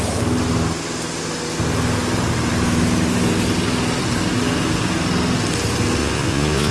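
An engine running steadily with a low hum, which drops away briefly about a second in and then comes back.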